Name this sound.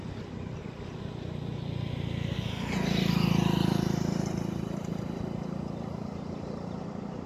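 vehicle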